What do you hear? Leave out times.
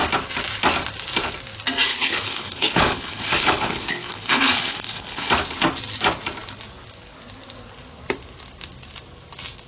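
Oiled paratha sizzling on a hot iron tawa, with a flat steel spatula flipping it and scraping against the pan in sharp clicks.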